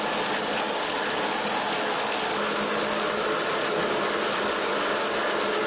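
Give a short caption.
Belt-driven plastic scrap crusher (granulator) grinding plastic pieces into flakes: a loud, dense, steady mechanical rattle and grind.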